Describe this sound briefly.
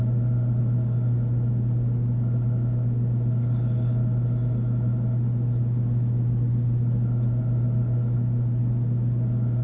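A steady low hum with faint higher overtones, like a running appliance or fan.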